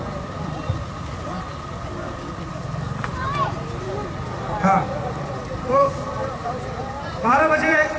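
Spectators' voices calling and shouting, scattered at first and louder in short bursts in the second half, over a steady electrical hum.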